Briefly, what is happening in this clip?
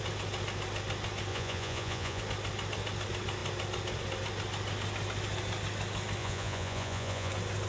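1983 Honda Civic wagon's four-cylinder engine idling steadily, heard at the exhaust tailpipe as a low, even hum.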